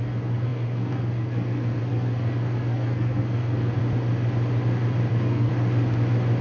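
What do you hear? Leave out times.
A steady low hum over a haze of hiss, growing slowly louder, with a few faint clicks.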